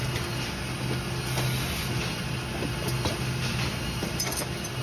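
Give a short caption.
Automated carton stacker running: a steady low machine hum with a few sharp clacks at irregular moments as it cycles stacks of cartons.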